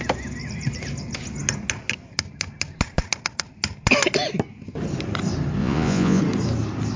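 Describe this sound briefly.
Crows cawing in the background while small metal parts are handled.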